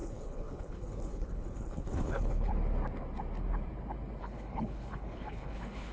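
Steady low engine and road rumble picked up by the dashcam, swelling into a heavy low boom about two seconds in, around the moment the car is struck by the truck. Faint light ticks follow, about two a second.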